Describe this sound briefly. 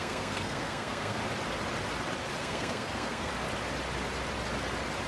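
Heavy rain falling steadily on the leaves of trees and shrubs, a dense, even hiss of rain that does not let up.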